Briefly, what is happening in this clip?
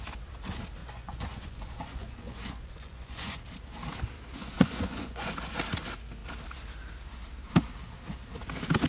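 Cloth drawstring pouches being handled and packed into a plastic storage crate: fabric rustling and small clicks.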